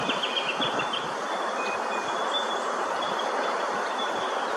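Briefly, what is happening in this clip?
Bush ambience.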